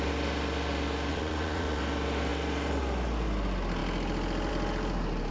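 Kubota compact tractor's diesel engine running hard under load as the gear-drive tractor pulls against a chained load cell. About two and a half seconds in, the engine pitch drops as it lugs down under the pull.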